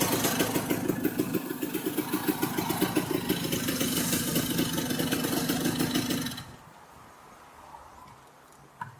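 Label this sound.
scooter engine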